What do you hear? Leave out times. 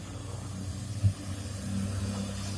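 Coach bus diesel engine running as the bus pulls out and drives away, its sound fading.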